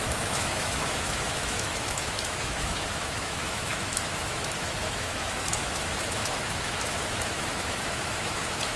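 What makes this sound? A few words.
hiss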